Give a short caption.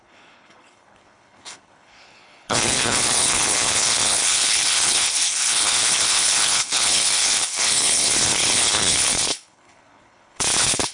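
Arc from a 1000 kV high-voltage inverter module buzzing and crackling as its electrodes discharge onto a fluorescent tube.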